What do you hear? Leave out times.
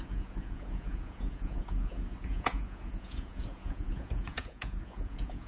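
Computer keyboard keystrokes, clicking irregularly in short runs, over a low steady hum.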